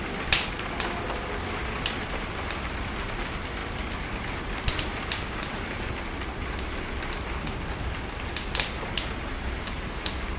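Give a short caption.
Logs burning in a wood stove, crackling with irregular sharp pops, over steady rain on a window and a low rumble.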